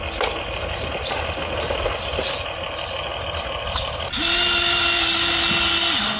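Small electric motor of a radio-controlled toy construction vehicle whining steadily for about two seconds, its pitch stepping down near the end, after a sharp plastic click about half a second in.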